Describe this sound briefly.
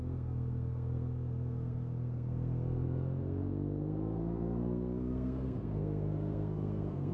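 A Suzuki SV650S's V-twin engine through an Akrapovic full exhaust system, heard onboard while riding. It revs up through the gears and rolls off for corners.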